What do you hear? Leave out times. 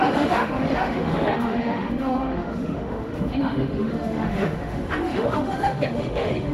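Several people chattering over one another.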